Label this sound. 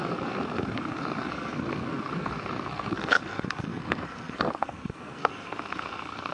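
motorcycle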